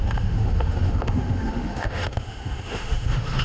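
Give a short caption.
Underwater sound from a GoPro in its housing: a steady low rumble of water and movement.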